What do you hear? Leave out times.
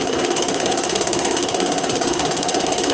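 Film projector running steadily: a faint, even mechanical running sound with a steady hum and no change throughout.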